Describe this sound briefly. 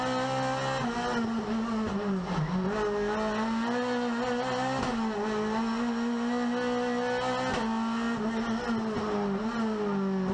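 Renault Clio Cup race car's engine heard from inside the cabin at racing speed.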